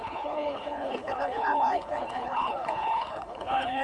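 Several young children's high voices calling and chattering at once, overlapping throughout.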